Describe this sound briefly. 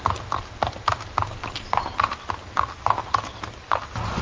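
A Thoroughbred stallion's hooves walking on a paved path.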